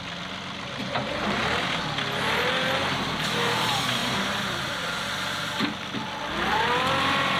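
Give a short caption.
John Deere 2038R compact tractor's three-cylinder diesel engine working a front loader.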